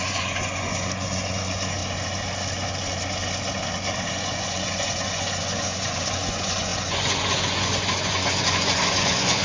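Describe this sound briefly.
Kubota DC-70 rice combine harvester running while cutting rice: a steady diesel engine hum with a wide mix of machinery noise over it. The sound shifts abruptly several times.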